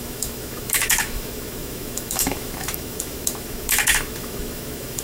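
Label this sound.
keyboard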